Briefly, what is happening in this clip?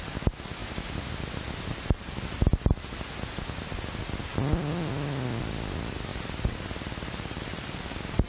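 Steady rushing hiss of flowing creek water, broken by irregular sharp knocks and splashes as a hooked largemouth bass is fought at the surface, lifted out and handled.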